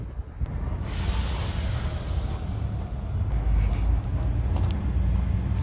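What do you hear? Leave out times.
Street traffic: a large vehicle's engine running close by.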